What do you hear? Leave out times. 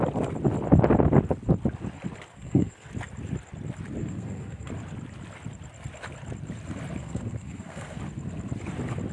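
Wind buffeting the microphone on an open reservoir shore.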